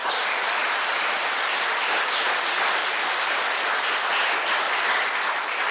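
Audience applauding, many hands clapping at once; steady throughout and starting to fade right at the end.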